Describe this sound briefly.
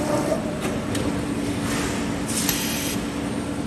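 Automatic multi-tube bending machine running while it bends a bundle of heat-exchanger tubes.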